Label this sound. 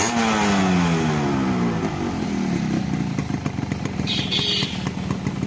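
motorcycle engine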